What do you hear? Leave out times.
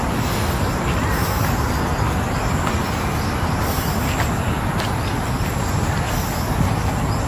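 Outdoor park ambience.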